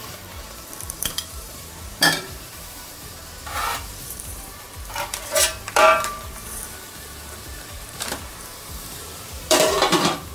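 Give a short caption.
Metal spatula stirring and scraping prawns frying in masala in a metal pot, with a light sizzle. Scattered clinks and clanks of metal on the pot.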